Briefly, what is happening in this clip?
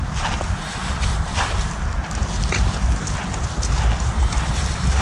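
Footsteps walking through wet grass, soft irregular steps over a steady low rumble.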